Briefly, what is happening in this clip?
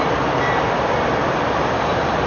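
CSX diesel locomotives idling with a steady rumble, broken by several short, sharp air hisses.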